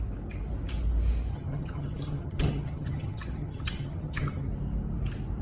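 Scattered soft clicks and rustles of a plastic cup and food wrapping paper being handled, over a steady low hum.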